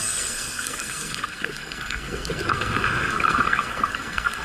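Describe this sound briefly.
Scuba regulator breathing heard underwater.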